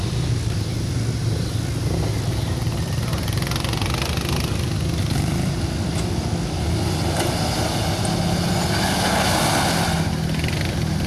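Toyota Tacoma pickup's engine running steadily under load while crawling over rock. From about seven and a half seconds in, a rush of noise joins it as the tyres scrabble and spin on rock and dust.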